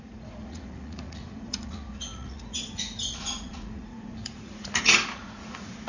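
Light metallic ticks and clicks of steel tweezers and small phone parts being handled on a tabletop, with one louder clatter about four and a half seconds in.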